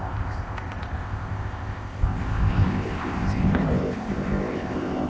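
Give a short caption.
Pickup truck's engine and road noise heard from inside the cab.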